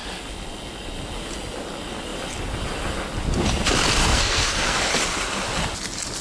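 Mountain bike rolling along a trail covered in dry fallen leaves, with rustling from the tyres and wind rushing on the camera microphone; it grows louder about three and a half seconds in.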